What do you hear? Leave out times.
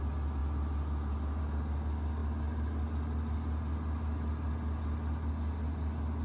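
Diesel engine of a 65-ton Vulcan switcher locomotive running as it pulls a caboose, with a strong steady low hum.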